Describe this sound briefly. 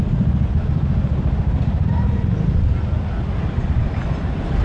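Street ambience: a steady low rumble of road traffic.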